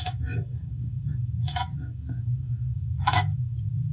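Computer mouse clicking three times, about a second and a half apart, over a low steady hum.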